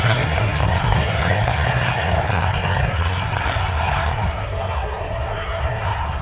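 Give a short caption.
Boeing 787-9 Dreamliner's twin GE GEnx-1B turbofans spooling up to takeoff thrust for the takeoff roll.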